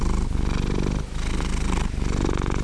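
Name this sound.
cat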